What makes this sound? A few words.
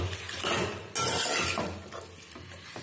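stirring spatula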